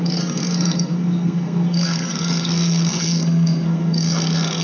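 Spinning reel cranked in short bursts, whirring for about a second at a time with pauses between, as a hooked brown trout is reeled in, over a steady low hum.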